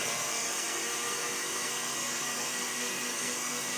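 Countertop electric blender running steadily, puréeing soft-boiled carrot, meat and chicken stock into a fine porridge.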